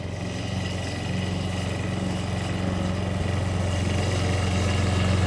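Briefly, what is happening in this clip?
Walk-behind petrol lawn mower running and cutting grass, a steady engine hum that grows louder as the mower is pushed closer.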